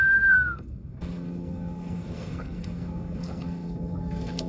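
A short, high, steady whistle lasting under a second, then a steady low engine drone with a few faint clicks over it.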